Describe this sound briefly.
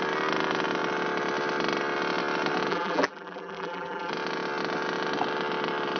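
Small two-stroke petrol engine of an HPI Baja 5b SS 1/5-scale RC buggy running steadily, its pitch wavering a little.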